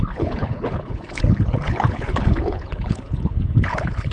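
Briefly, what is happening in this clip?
Wind buffeting the microphone of a camera mounted on a kayak, a heavy uneven rumble, with water splashing and lapping against the kayak's hull at irregular moments.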